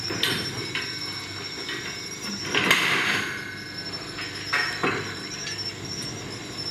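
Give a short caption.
Irregular metal knocks, clanks and scrapes from workers handling steel rails and lifting gear on a work train's flat wagons.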